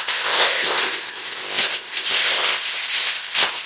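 Black plastic wrapping on a machine crate being pulled and torn open by hand: a continuous crackly rustle of plastic with louder surges, and a sharp rip about three and a half seconds in.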